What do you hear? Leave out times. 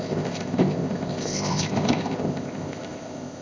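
A vehicle engine running.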